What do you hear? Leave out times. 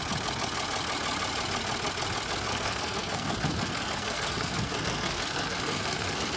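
Ford 3000 tractor's three-cylinder engine running steadily under load as it pulls a mounted plough through stubble.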